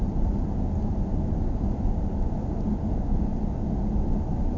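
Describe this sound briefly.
Steady low rumble of a car driving, engine and road noise heard from inside the cabin, muffled with little high end.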